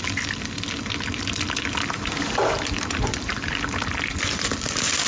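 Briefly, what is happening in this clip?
An egg frying in oil in a frying pan: a steady sizzle that grows louder, with a spatula knocking and scraping against the pan.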